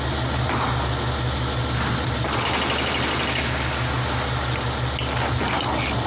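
T-34 tank's diesel engine running with a steady, low pulsing rumble. About halfway through, a louder hiss comes in for about a second, and a couple of short clicks sound near the end.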